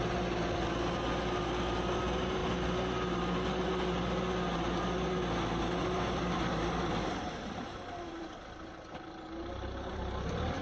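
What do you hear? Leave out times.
Kubota M6040SU tractor's four-cylinder diesel engine running steadily under load while plowing mud.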